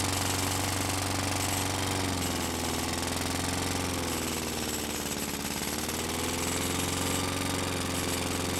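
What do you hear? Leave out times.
Lawn mower engine running on a homemade fuel-vapor carburetor, a steady rapid rattling run.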